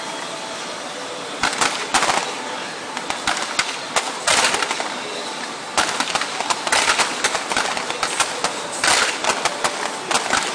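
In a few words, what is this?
fireworks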